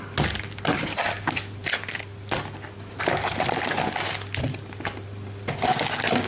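Foil trading-card packs crinkling and rustling as they are handled and lifted out of a cardboard hobby box, in several spells of handling with short pauses between.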